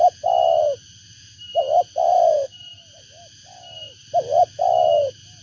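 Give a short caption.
Spotted dove (tekukur) cooing over and over, the call of a decoy dove used to lure wild doves.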